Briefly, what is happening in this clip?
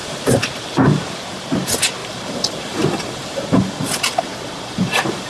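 Irregular knocks and clicks of a knife on a plastic cutting board as gurnards are cut up.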